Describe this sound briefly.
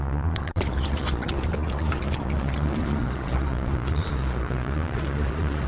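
Wind buffeting a phone microphone: a steady low rumble, with faint light crunches of footsteps on a wet pebbly lake shore.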